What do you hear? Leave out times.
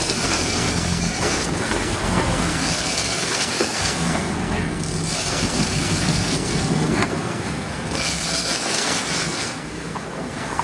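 Boat engine running steadily under rushing wind and sea noise.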